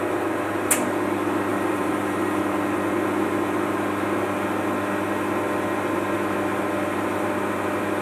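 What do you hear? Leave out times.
Steady running hum and whir of a 1958 LGP-30 vacuum-tube computer with drum memory warming up.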